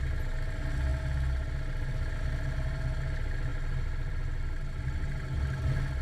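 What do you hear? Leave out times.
Police motorcycle engine running steadily at a slow riding pace, heard close up from a camera mounted on the bike, with the engines of other escort motorcycles riding just ahead. Its note is steady and low.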